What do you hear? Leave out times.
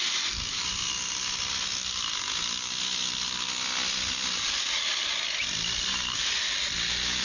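Handheld electric power tool running hard against an old concrete and stone foundation, a steady high whine over a loud grinding clatter.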